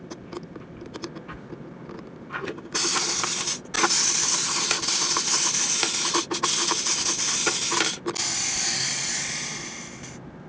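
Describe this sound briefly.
Small plastic toy parts handled.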